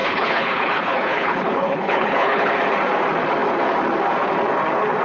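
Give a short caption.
Steady, dense roar of heavy engines from a war-film battle soundtrack, with no separate shots or blasts standing out.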